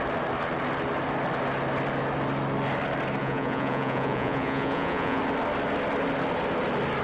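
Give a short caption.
Robinson R22 helicopter running close by: the engine and rotors make a very loud, steady noise with a low hum underneath.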